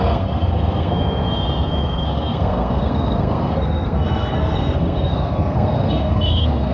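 Single-cylinder engine of a Bajaj CT 125X motorcycle running steadily while riding in slow, dense traffic, with road and wind noise. Short high-pitched horn beeps from other vehicles sound a few times, around the middle and again near the end.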